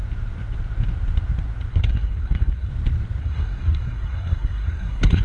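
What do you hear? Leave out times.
Open-top 2004 BMW Z4 2.5i on the move: wind rumbles across the microphone over the steady running of the car's straight-six engine and tyre noise. Scattered light clicks run through it.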